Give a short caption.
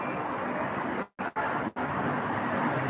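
Steady background street traffic noise, an even hum with no clear single event.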